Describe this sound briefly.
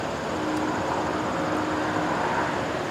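A steady, even rushing noise, like wind or surf, with a few faint held tones underneath.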